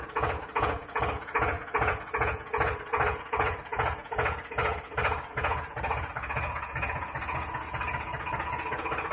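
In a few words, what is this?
tractor engine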